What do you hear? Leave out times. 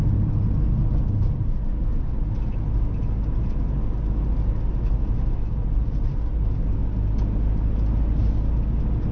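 A car driving along the road, a steady low rumble of tyres and engine.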